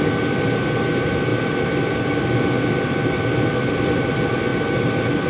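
Diesel heater running steadily: an even noise with a constant whine over it.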